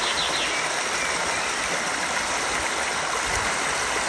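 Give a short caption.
A forest stream running with a steady, even rush of water.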